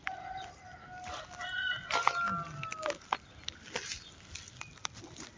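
A long drawn-out animal call, held about two and a half seconds and dipping slightly at its end, with crunching footsteps in dry grass.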